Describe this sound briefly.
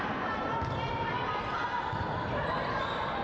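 A volleyball being struck during serves and rallies, with sharp ball-hit impacts scattered throughout. Players and spectators shout and call over the top.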